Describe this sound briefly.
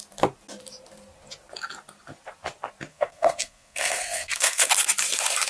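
Close-up kitchen handling sounds.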